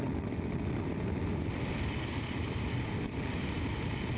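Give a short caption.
Steady engine and cabin noise inside a small jump plane.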